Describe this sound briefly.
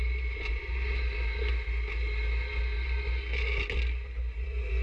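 John Deere 1026R sub-compact tractor's three-cylinder diesel engine running steadily under load as its front snow pusher shoves snow, with scattered knocks and scrapes from the pusher.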